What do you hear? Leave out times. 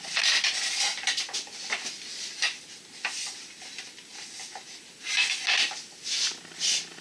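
Soft copper tubing clinking and scraping against itself and a sheet-metal tabletop as it is wound by hand into a coil around a round form. Irregular metallic clicks and short scrapes throughout.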